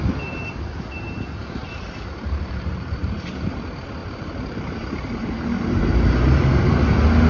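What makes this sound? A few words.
truck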